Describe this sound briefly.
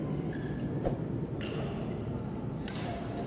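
Badminton rally.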